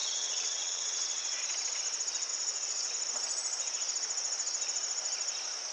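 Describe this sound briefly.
Steady, high-pitched chorus of crickets trilling continuously, with a few faint short chirps now and then.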